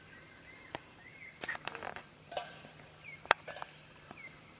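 Wild animal calls: short chirping notes repeating every second or so, with several sharp clicks, the loudest about three and a half seconds in, over a faint steady low hum.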